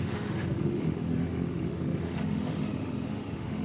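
A motor vehicle engine running steadily with a low hum, over road traffic noise.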